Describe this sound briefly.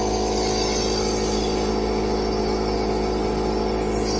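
Nebulizer compressor running steadily, a constant hum made of several steady tones over a faint hiss.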